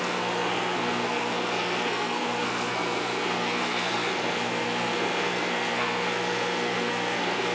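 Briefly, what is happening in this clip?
Aquarium wet/dry filter system running: a steady electric pump hum under a constant hiss of high-flow water.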